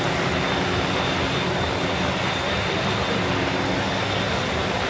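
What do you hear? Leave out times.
Propeller engine of a GameBird GB1 aerobatic monoplane, a six-cylinder Lycoming, droning steadily as it flies aerobatic figures, with slight shifts in pitch.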